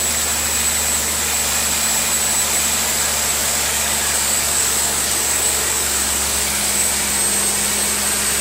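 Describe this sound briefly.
Scania 13-litre XPI inline-six diesel race-truck engine running steadily at an even speed, a low drone with a thin high whistle above it.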